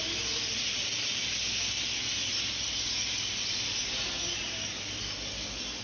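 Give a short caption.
A large flock of birds perched along a building's roofline, chattering together in a loud, dense, continuous chorus of high chirps.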